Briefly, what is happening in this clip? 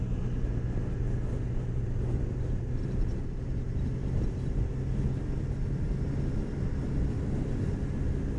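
Honda CB1000R's 998 cc inline-four engine running at a steady cruise, heard from the riding motorcycle.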